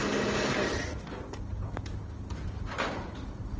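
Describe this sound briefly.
Pressure washer running, its motor and pump giving a steady hum under the hiss of the spray on the metal cage.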